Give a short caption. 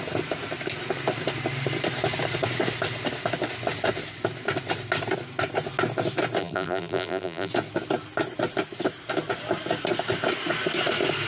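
Plastic clicking and rattling from a twin-tub washing machine's pulsator as it is worked by hand in the wash tub. A few separate knocks come first.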